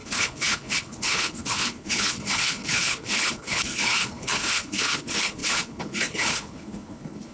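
Apple being peeled by hand: a blade scraping through the skin in quick, faint strokes, about three a second, stopping about six seconds in.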